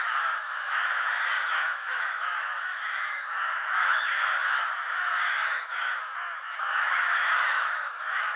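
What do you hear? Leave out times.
A flock of crows cawing, many overlapping calls forming a continuous din.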